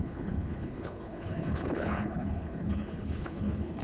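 Close-miked eating by hand: chewing and mouth noises with small clicks as fingers gather rice on a steel plate, and one louder sharp sound about two seconds in, over a low steady hum.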